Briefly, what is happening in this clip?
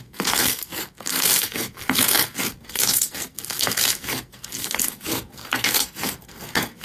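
Slime being cut, pressed and squeezed by hand, giving wet crackling and popping sounds.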